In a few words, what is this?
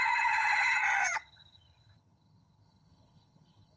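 rooster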